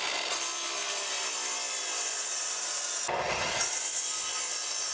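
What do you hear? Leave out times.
Sliding compound miter saw running and cutting through 2x4 lumber, several cuts one after another, its motor whine dipping and picking back up between cuts.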